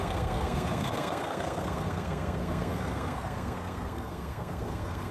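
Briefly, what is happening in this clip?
Detroit DD13 inline-six diesel engine of a 2013 Freightliner Cascadia idling steadily.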